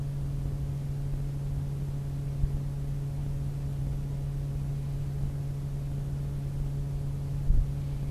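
Steady low electrical hum over a hiss of background noise, broken by two dull low thumps, one about a third of the way in and one near the end.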